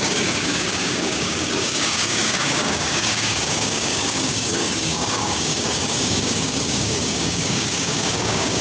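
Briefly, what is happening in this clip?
Steady hissing background noise with a few faint, soft knocks and rustles scattered through it.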